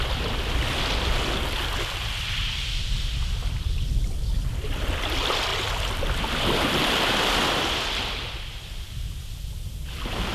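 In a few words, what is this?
sea waves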